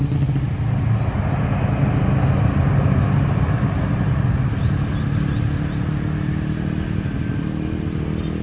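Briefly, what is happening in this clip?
Airbus A320-family jet airliner landing.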